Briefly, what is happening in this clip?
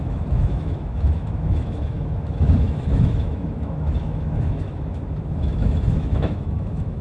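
Route bus running along the road, heard from inside the cabin: a steady low engine and road rumble with a faint drifting engine tone.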